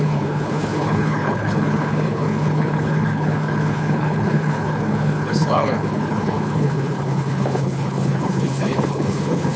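Outboard motor of a Majek Redfish Line skiff running steadily as the boat moves through ankle-deep marsh water. Its note drops slightly about six and a half seconds in.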